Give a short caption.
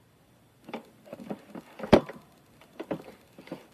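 Handling noise from small objects worked over paper on a tabletop: a few faint ticks.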